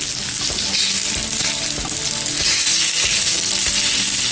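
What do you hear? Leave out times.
Pierogi frying in hot butter in a nonstick pan: a steady sizzle, with a few sharp clicks of metal tongs against the pan as they are turned.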